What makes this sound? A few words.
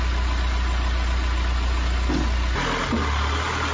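diesel engine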